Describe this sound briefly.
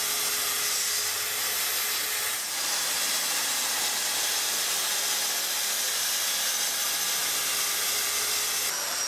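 Festool plunge track saw cutting MDF along its guide rail, its motor and dust extractor running together as a loud, steady whine.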